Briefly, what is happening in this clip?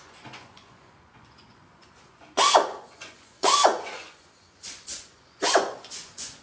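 Corded electric metal cutter snipping through chicken wire in a series of short bursts, its motor whirring briefly with each cut.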